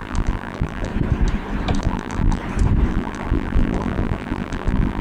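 Irregular, light clicking of a computer keyboard and mouse, with a few dull low knocks among the clicks.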